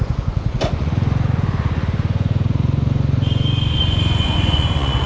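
TVS Ronin 225's single-cylinder engine running steadily at low speed, its firing pulses even and quick. A sharp click comes about a second in, and a thin high steady tone joins for the last two seconds.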